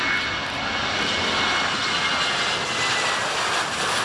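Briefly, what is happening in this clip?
Boeing 737-700's CFM56-7B turbofan engines at takeoff power during the takeoff roll and lift-off.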